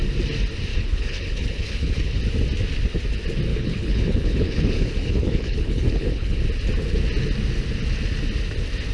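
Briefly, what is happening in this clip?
Fishing boat's engine rumbling steadily, with water splashing and hissing along the hull and wind buffeting the microphone.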